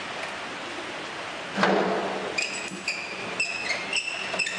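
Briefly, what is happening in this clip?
Steel cattle crush being worked by hand.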